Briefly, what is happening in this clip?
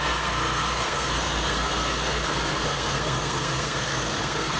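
Bench belt sander running steadily while a knife's wooden handle is ground against the belt.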